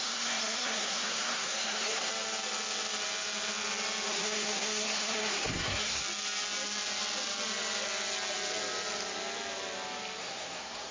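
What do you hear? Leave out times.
A motor engine drones steadily, its pitch wavering slowly up and down.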